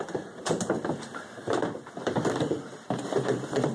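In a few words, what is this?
footsteps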